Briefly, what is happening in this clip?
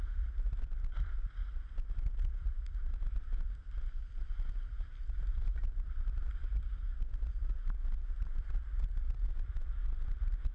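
Wind buffeting the microphone of a camera moving downhill on snowblades, heard as a steady deep rumble, with the hiss of the blades sliding over packed snow.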